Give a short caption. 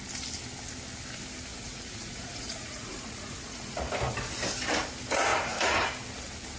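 Cookware handling on a stovetop over a faint steady hum.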